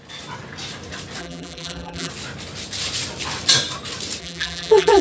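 Two dogs scuffling in rough play at a metal barred gate, with shuffling, light metallic clinks and a sharp rattle partway through. Near the end comes a quick run of short, high cries.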